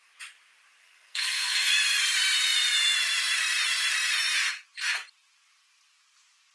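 Cordless drill boring an 8 mm dowel hole through a metal doweling jig into teak. The motor whine runs for about three seconds and sags a little in pitch as the bit cuts, then a short second burst follows.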